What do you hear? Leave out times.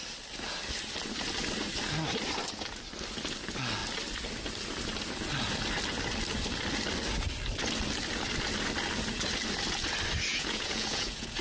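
Mountain bike ridden down a rough dirt trail: tyres rumbling over dirt and roots.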